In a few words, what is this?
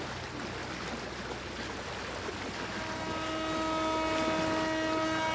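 ship horn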